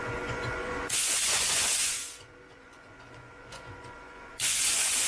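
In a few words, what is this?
plasma cutter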